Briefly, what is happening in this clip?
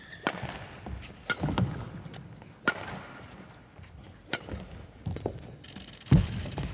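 Badminton rally: repeated sharp smacks of rackets striking the shuttlecock, with shoes squeaking briefly on the court floor and feet landing between shots.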